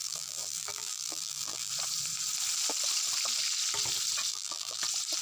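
Chopped onion frying in hot mustard oil with bay leaves and cumin seeds in a kadai: a steady sizzling hiss dotted with many small crackles and pops.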